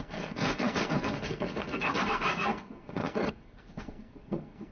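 Serrated bread knife sawing back and forth through a crusty loaf on a wooden cutting board: a run of rasping strokes that stops about three and a half seconds in.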